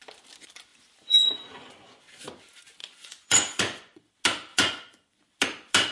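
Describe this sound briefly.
A carving gouge paring chips from a wooden hat block by hand.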